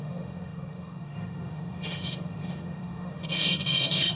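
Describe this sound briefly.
Vehicle horn honking in short bursts.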